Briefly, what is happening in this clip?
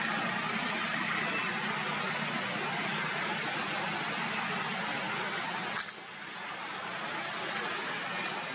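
Steady outdoor background noise, an even hiss.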